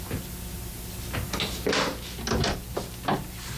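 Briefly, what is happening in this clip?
Knocking on a door.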